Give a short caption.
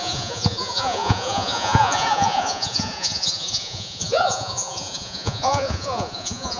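Basketball bouncing on a hardwood gym floor, with players' footsteps and indistinct voices and shouts throughout.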